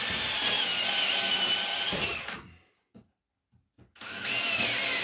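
Power drill boring up through the ceiling for pipe holes, run in two bursts of about two and a half seconds with a short pause between. Its motor whine holds fairly steady.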